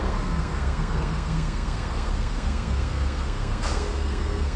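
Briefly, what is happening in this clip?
Porsche Cayenne SUV idling, a steady low rumble close to its exhaust.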